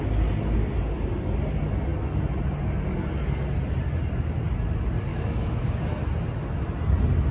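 City road traffic: a steady rumble of vehicles running and passing, with a faint hiss rising around the middle.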